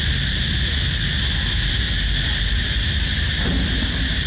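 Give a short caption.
A steady, high-pitched drone from a chorus of insects, in several unbroken shrill bands, over a low rumble.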